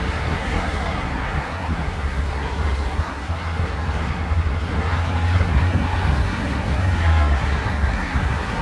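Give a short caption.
Road traffic on a city boulevard.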